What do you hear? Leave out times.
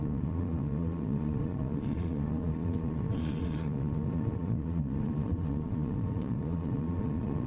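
Cabin noise inside an Airbus A350-900 taxiing with its Rolls-Royce Trent XWB engines at idle: a steady low rumble with a thin, steady whine over it.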